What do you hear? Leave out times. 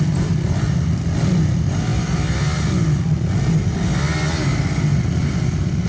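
Enduro dirt bike engines running and revving as the bikes climb over a giant-tyre obstacle, loud and continuous.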